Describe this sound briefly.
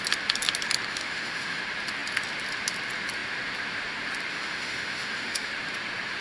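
Metal climbing gear clinking on a climber's harness, carabiners and quickdraws knocking together in scattered small clusters as she climbs, over a steady hiss.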